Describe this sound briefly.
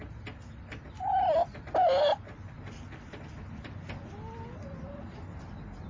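Backyard hens clucking and calling.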